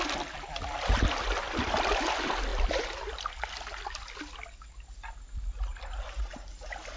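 Shallow stream water rushing and splashing around wading legs, with a low thump about half a second in. From about halfway the water is quieter, with small rustles and clicks as vegetable fern shoots are picked from the bank.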